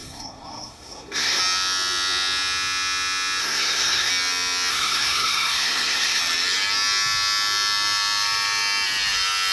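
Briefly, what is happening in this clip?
Electric hair clippers buzzing steadily while cutting hair.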